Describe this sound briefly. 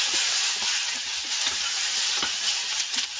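Diced bell peppers sizzling as they fry in a stainless steel saucepan, with a steady hiss.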